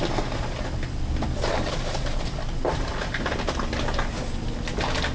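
Rustling and scraping of a cardboard box and its contents being handled and unpacked, in short bursts over a steady low hum.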